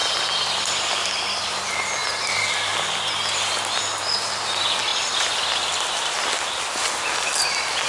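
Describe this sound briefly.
Several songbirds chirping and singing, short high calls and warbles overlapping, with a few soft clicks of footsteps on a dirt forest path.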